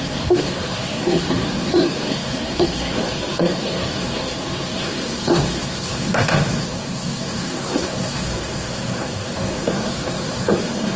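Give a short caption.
Liver sizzling as it fries in an aluminium pot, a steady hiss, while a spoon turning the pieces knocks and scrapes against the pot at irregular moments.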